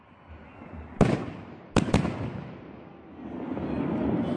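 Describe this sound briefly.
Aerial firework shells bursting overhead.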